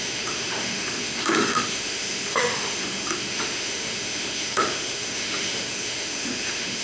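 Small metal clicks and taps as a snap ring is worked onto the splined end of a Dana 60 front axle shaft with a pick, a few scattered clicks with the sharpest near one and a half seconds in and another about four and a half seconds in.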